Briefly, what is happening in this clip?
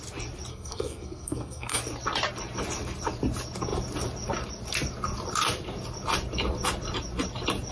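Close-miked chewing, heard as many small mouth clicks and crackles.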